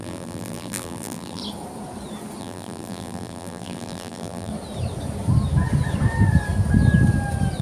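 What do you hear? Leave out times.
Small birds chirping intermittently, with a few sharp clicks.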